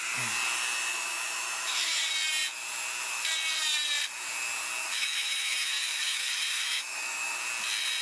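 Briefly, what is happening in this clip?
Dremel rotary tool with a small abrasive stone running steadily and grinding down the heads of brass brake-shoe rivets. The scraping grind comes and goes as the stone is pressed on and eased off.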